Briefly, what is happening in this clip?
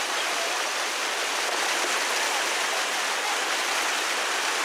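Fast river rapids rushing over and around boulders: a steady, loud rush of whitewater.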